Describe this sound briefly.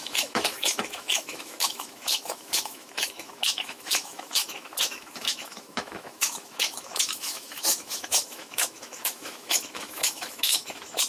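Close-miked chewing of pizza and fried chicken.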